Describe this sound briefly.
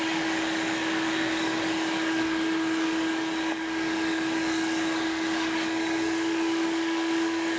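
1995 Hoover Turbopower 2 U2464 vacuum cleaner running steadily with a constant motor whine.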